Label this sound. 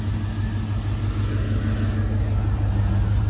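car engine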